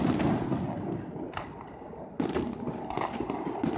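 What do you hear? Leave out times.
Aerial firework shells bursting in a public display.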